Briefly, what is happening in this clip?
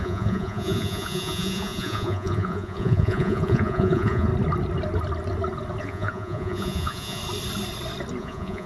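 Scuba breathing recorded underwater.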